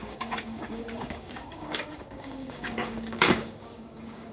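A PU leather backpack being handled: rustling of the material and small clicks of its straps and buckles, with a single sharp knock about three and a half seconds in as the bag is turned upright on the table.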